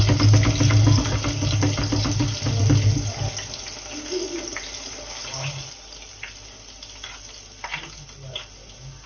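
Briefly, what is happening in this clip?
Pork strips deep-frying in a pot of hot oil: a steady sizzling hiss.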